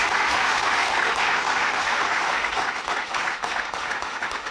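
Audience applauding: dense, steady clapping from a roomful of people that begins to thin out near the end.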